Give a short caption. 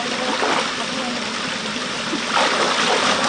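Shallow stream running and trickling over rocks.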